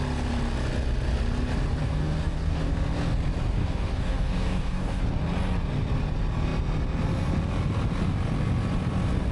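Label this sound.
motorcycle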